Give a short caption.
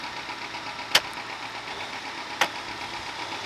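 Hand hoe chopping into dry, clumpy soil.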